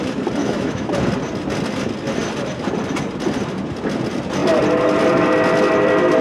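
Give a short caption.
Passenger train rolling along, with wheels clicking over the rail joints. The locomotive sounds two long chord blasts.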